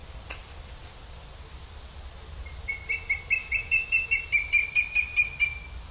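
Booted eagle calling: a rapid series of about fifteen high, clear notes over nearly three seconds, growing louder toward the end.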